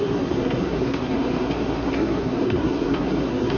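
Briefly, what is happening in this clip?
Quick, even ticking, like a clock, over a steady low hum of room noise.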